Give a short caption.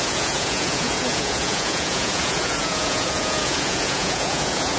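Steady rushing and splashing of a large fountain: water pouring in a continuous curtain from an overhead circular rim into the basin below.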